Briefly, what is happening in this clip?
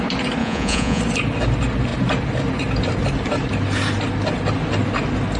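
A person eating up close with chopsticks: chewing and mouth sounds with many small scattered clicks, over a steady low hum.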